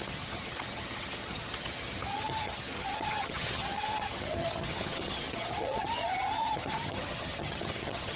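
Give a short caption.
Rain pattering and dripping on wet stone paving, with scattered sharp drip ticks.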